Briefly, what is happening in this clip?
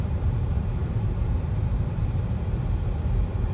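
Steady low rumble of a vehicle driving, heard from inside the cab: road and wind noise with no sudden events.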